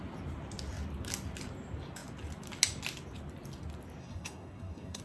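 Steamed crab being pulled apart by hand: irregular sharp little clicks and cracks of shell and cartilage breaking, over a faint low hum.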